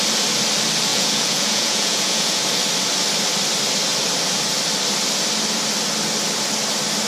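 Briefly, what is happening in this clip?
A pot of water at a hard boil on an electric hob: a steady rushing hiss of bubbling and steam.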